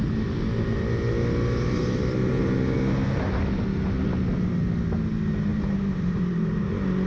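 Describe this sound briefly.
Honda RS150 (Sonic 150) single-cylinder engine running through a Suzuki Raider R150 Fi stock exhaust under way: the revs climb in each gear and drop at the shifts, several times over.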